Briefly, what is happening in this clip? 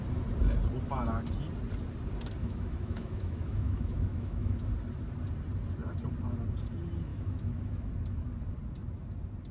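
Cabin sound of a Hyundai HB20 with the 1.6 four-cylinder engine and four-speed automatic, driving on city streets: a steady engine and road rumble.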